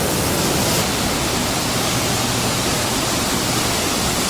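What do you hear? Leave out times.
Waterfall.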